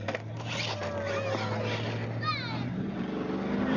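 Radio-controlled monster truck motors whining in quick rising and falling revs, with a couple of sharp knocks near the start.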